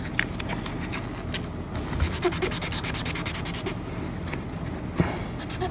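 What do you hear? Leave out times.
400-grit sandpaper rubbed by hand over the repaired bite area of a saxophone mouthpiece, in bouts of quick back-and-forth strokes with short pauses between them: fine sanding that smooths the filled tooth gouge.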